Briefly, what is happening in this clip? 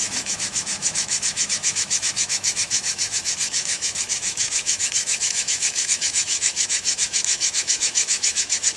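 Hand-drill friction fire-making: a spindle with a semi-green fennel tip is twirled between the palms, grinding into a cedar hearth board in a steady, rapid rubbing.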